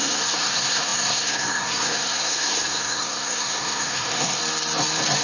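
DeWalt 20 V brushless battery string trimmer running at a steady speed, its motor whining evenly while the line cuts through dense weeds.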